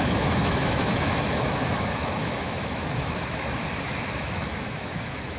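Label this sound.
ocean waves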